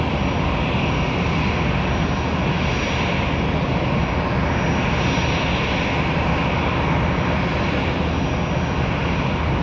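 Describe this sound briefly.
Jet airliner engines running: a steady broad rush of noise with thin high tones held through it.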